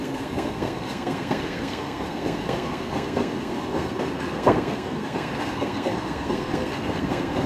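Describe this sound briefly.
Heavily loaded railway tank wagons of a long freight train rolling steadily past, wheels running on the rails in a continuous rumble.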